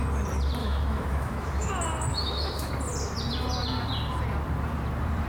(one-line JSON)
{"title": "Gladstone Park, London - Gladstone Park", "date": "2021-02-27 12:10:00", "description": "Sunny day in Gladstone Park, kids playing", "latitude": "51.56", "longitude": "-0.24", "altitude": "66", "timezone": "Europe/London"}